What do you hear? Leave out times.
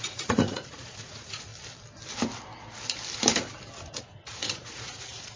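Small plastic parts clicking and knocking as they are handled.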